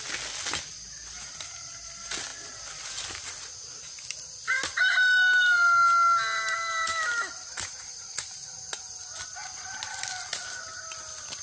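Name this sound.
rooster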